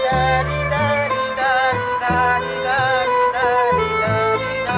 Kalinowskiego/Białostocki Teatr Lalek, Białystok, Poland - Wschód Kultury - Inny Wymiar 2018 cz.3
30 August